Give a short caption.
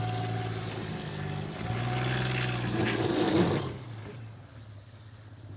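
Audi A6 C5 2.8 quattro's V6 engine pulling hard under load as the car claws up a snowy, muddy track, its wheels churning.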